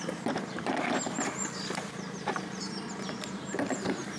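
Scattered clicks and knocks of hands refitting electrical plug connectors and seating a plastic engine cover in an engine bay.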